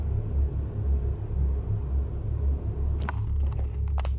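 A steady low hum, with several sharp clicks and rustles of a handheld camera being moved starting about three seconds in.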